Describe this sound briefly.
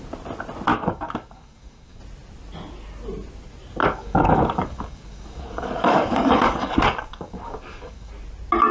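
Hard plastic sewing-machine accessories, including the detachable extension table, being handled and fitted into the machine's carrying case: on-and-off clatter and rustling with several sharp knocks.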